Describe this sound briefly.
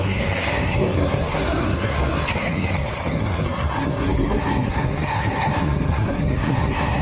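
Small engine of a walk-behind paddy reaper running steadily while its cutter bar mows standing rice.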